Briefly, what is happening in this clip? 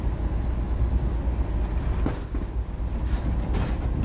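A ferry's engine running at the wharf with a steady low rumble.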